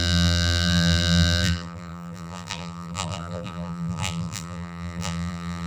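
A steady electric motor hum with a high whine, cutting off abruptly a little under two seconds in; a few light clicks and taps follow.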